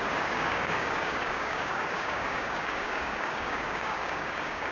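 Audience applauding steadily, easing slightly near the end.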